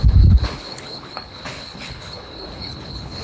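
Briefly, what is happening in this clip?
An insect chirring steadily in a high, finely pulsing tone.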